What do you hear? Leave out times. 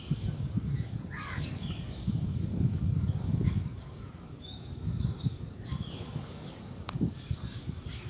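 Outdoor ambience of wind buffeting the microphone in irregular gusts, with scattered short bird chirps.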